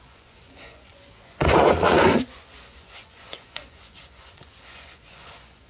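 A loud knock and scrape close to the microphone about one and a half seconds in, something being set down near the phone, most likely the plastic cream jar. Then faint rubbing and a few small clicks as hands rub cream into the face.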